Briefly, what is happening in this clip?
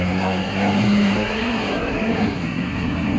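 BMW E36 318is rally car's 1.8-litre four-cylinder engine heard from inside the cabin under hard acceleration.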